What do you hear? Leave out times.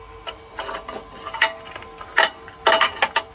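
Flux-core wire-feed (MIG) welder laying a bead on steel.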